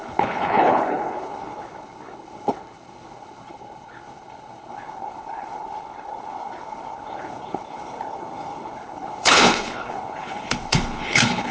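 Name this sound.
rifle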